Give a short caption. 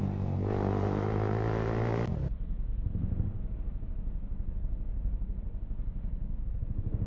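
Yamaha motorcycle engine running under way, its pitch rising and falling with throttle and gear changes, with wind and road noise on the microphone.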